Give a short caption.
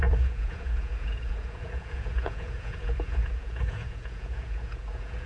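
Water rushing and slapping along the hull of a Musto Skiff dinghy sailing upwind, with wind buffeting the boat-mounted camera's microphone.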